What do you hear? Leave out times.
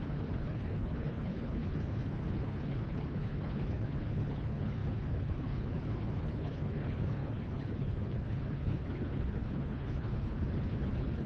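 Vehicle travelling at highway speed: a steady low engine drone under a constant loud rush of wind and road noise.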